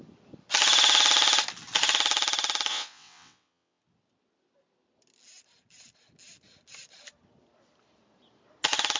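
King Arms Black Rain Ordnance BRO-15 airsoft electric rifle firing full-auto: two bursts of about a second each, the gearbox cycling in a fast, even rattle. A run of about six lighter, sharp clicks follows, and another burst starts near the end.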